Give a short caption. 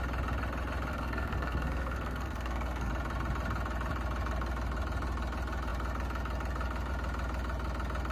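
Dubbed-in tractor engine sound running steadily.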